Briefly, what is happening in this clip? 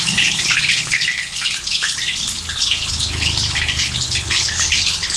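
Chicken lollipops deep-frying in hot oil in a steel kadai, the oil bubbling with a steady crackling sizzle as the pieces are lifted out on a slotted spoon to drain.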